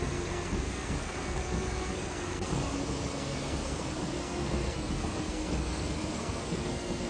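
Mountain stream rushing and cascading over boulders, a loud, steady rush of white water.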